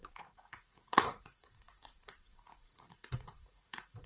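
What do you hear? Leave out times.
Alaskan Malamute gnawing a big turkey bone: irregular cracks and crunches of teeth on bone, spaced by quieter gnawing.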